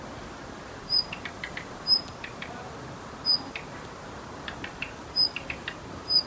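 Daurian redstart calling: five short, high, sharp 'hit' notes a second or two apart, each followed by a few soft, lower tacking clicks. The sound fades out near the end.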